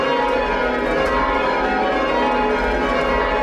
University of Oxford, University Offices, Wellington Square, Oxford, UK - Oxford Society of Change Ringers ringing the bells down at the end of their ringing practice
This was recorded inside the bell tower at Lincoln College, Oxford, where there are 8 bells, dating from the 1600s. They are not very big bells, and they sound very different outside the tower from inside it! I was at the bell-ringing practice of the Oxford Society of Change Ringers and I learnt that at the start of the practice all of the bells must be rung up (that is, they must be rung so that their 'mouths' are facing upwards;) and that at the end of the practice all of the bells must be rung down again (that is, they must be rung so that their 'mouths' are facing down.) I am only monitoring on laptop speakers, so it's hard to hear whether or not the recording preserves the same sense that I had while in the room, of the bells above us gradually turning over until they were ringing downwards, but that is what was happening in this recording.